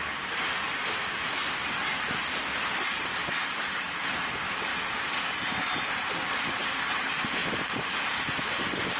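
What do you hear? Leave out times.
Long, heavy freight train of open coal wagons rolling by: a steady rolling rumble of steel wheels on rail, with frequent irregular clacks as the wheels cross rail joints and points.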